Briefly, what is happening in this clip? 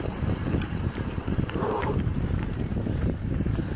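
Mountain bike rolling over a dirt trail.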